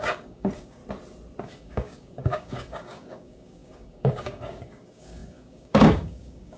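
A utensil stirring and scraping thick, sticky halaya (mashed purple yam jam) around a cooking pot, in irregular knocks and scrapes, with a louder knock about six seconds in. The mixture is still thickening and has become heavy to stir.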